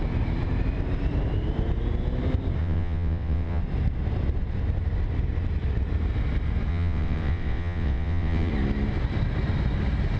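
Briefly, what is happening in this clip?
Cruiser motorcycle riding along a twisty road.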